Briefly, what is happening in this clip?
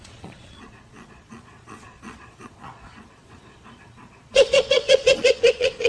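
A golden retriever panting softly and steadily.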